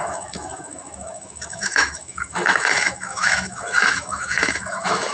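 Close-miked crunching of a person biting into and chewing a lump of dry red clay: a sharp crack about two seconds in, then a quick cluster of crunches and a few more scattered bites.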